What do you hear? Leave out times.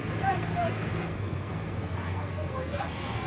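Bus engine running with a steady low drone, heard from inside the cabin while driving slowly.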